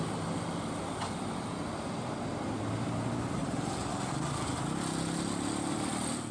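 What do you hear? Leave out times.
Road traffic: vehicle engines running as cars and a bus climb a grade.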